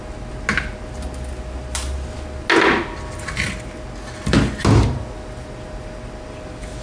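LCD TV backlight inverter circuit boards being handled and set down on a bench: a few sharp clicks and knocks, the two loudest about two and a half and four and a half seconds in.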